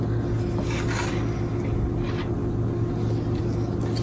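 A steady low electrical hum with a thin steady tone. A metal fork gives a few faint clicks against a china plate, about a second in and again past two seconds.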